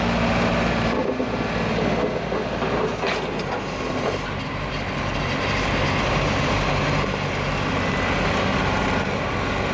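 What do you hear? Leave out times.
New Holland TC33D compact tractor's three-cylinder diesel engine running steadily as the tractor drives slowly.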